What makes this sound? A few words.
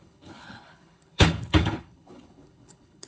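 kitchen knocks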